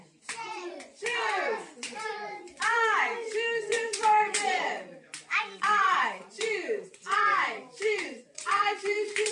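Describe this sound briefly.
Young children's high voices chattering and calling out excitedly, mixed with many sharp hand claps and slaps from a hand-clapping game.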